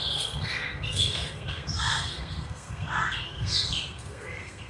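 Birds calling: a string of short, separate calls scattered throughout, over a steady low rumble.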